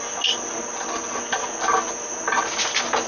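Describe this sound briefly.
Scattered knocks, taps and bumps of plywood panels and a small electric motor being handled and set in place on a plywood bench top.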